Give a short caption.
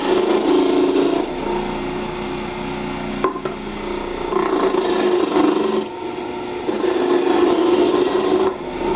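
Homemade drill-driven disc sander running with a steady hum while a plywood piece is pressed against its sanding disc, the rasp of sanding rising and falling over several passes.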